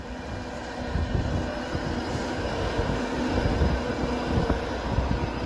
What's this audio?
Sound effects > Vehicles
Recording of a tram (Skoda ForCity Smart Artic X34) near a roundabout in Hervanta, Tampere, Finland. Recorded with a Samsung Galaxy S21.